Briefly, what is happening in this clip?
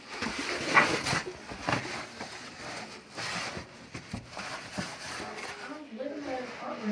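Cavers scrambling down a tight rock passage: irregular scrapes, scuffs and knocks of clothing, gloves and boots against rock and mud.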